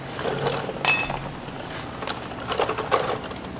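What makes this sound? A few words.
wrench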